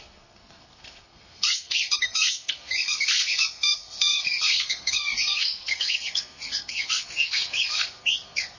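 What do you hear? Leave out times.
A dog chewing a squeaky rubber toy ball, making rapid, high-pitched squeaks over and over.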